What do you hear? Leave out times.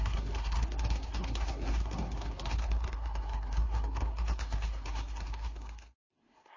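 Cammed 2010 Camaro SS 6.2-litre V8 with long-tube headers, no catalytic converters and a Corsa Xtreme cat-back exhaust, idling with a loud, choppy exhaust note.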